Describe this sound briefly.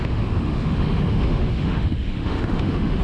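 Wind rushing over the microphone and knobby tyres rumbling on a dirt trail as a Specialized Status 160 mountain bike descends at speed, with the bike rattling and knocking over bumps.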